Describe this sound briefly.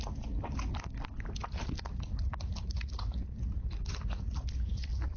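Rabbit chewing dried figs close to the microphone: rapid, dense crunching clicks over a steady low rumble.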